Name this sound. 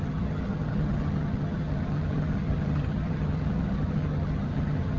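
engine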